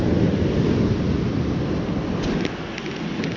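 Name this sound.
wind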